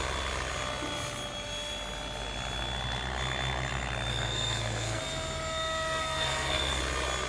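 Radio-controlled 3D aerobatic helicopter flying manoeuvres: rotor noise with a steady high whine, and a mid-pitched tone that fades away in the middle and comes back near the end as the helicopter moves.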